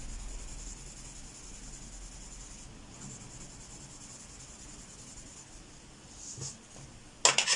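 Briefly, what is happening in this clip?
Giorgione coloured pencil shading on paper, a faint scratchy rubbing.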